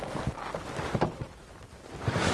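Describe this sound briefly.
Rumbling rustle of clothing and wind on a body-worn wireless microphone while gear is handled in a kayak, with scattered knocks and bumps.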